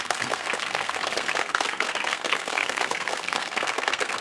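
Studio audience applauding: many hands clapping together in a dense, steady patter.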